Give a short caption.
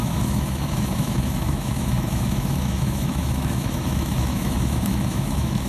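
Twin-burner Devil Forge propane gas forge burning with a steady low rumble.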